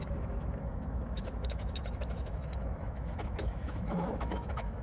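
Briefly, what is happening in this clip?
Scattered light metallic clicks and clinks of hand tools and hardware at a motorcycle's handlebar riser clamp, over a low steady hum.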